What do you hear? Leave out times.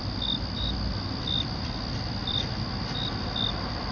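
Crickets chirping at night.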